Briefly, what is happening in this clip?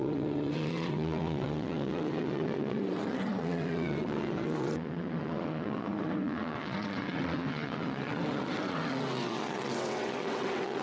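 Chevrolet LS3 6.2-litre V8 engines of Oreca FLM09 racing prototypes passing at speed over several fly-bys.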